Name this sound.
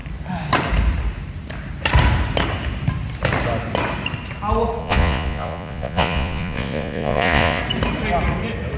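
badminton racket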